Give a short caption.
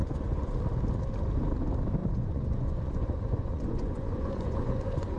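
Steady rushing noise of wind buffeting a handlebar-mounted microphone, mixed with the rolling noise of a hybrid bicycle's 26 x 2.0 in tyres on a paved path, as the bike is ridden along at an even pace.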